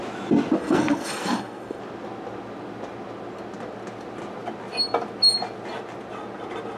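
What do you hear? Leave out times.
A screwdriver backing slotted screws out of a bench grinder's cast-iron wheel guard.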